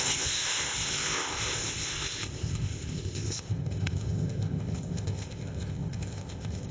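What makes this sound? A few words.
molten metal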